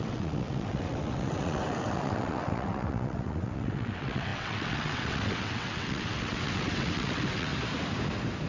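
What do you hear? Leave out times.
Sea waves breaking and washing up the shore.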